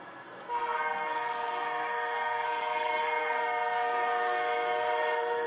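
Sound-equipped G-scale Santa Fe Dash 8 diesel locomotive model sounding one long multi-note air horn blast through its speaker, starting about half a second in and stopping near the end.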